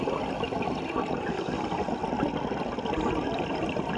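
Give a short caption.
Scuba regulator breathing underwater.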